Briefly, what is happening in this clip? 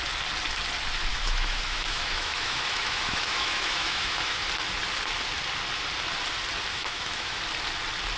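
Slices of pork sizzling in a metal wok: a steady frying hiss with scattered small pops and crackles, and a couple of dull bumps along the way.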